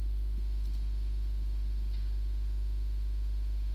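Steady electrical mains hum on the recording, a low drone with evenly spaced buzzy overtones that holds unchanged throughout.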